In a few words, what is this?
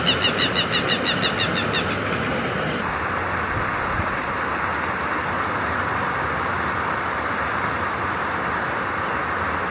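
lapwing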